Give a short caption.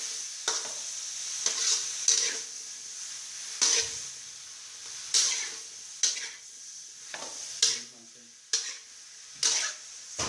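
Vegetables and minced pork sizzling in a metal wok with a steady frying hiss.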